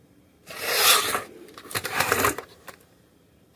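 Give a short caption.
Kitchenware being handled on a wooden table.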